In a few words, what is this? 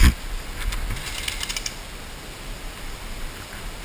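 airsoft gun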